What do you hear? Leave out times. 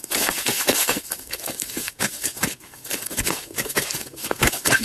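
Footsteps crunching over dry, burnt twigs and leaf litter.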